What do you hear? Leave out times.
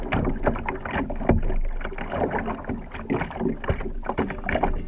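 Lake water lapping and slapping irregularly against a plastic kayak hull, with splashes of water.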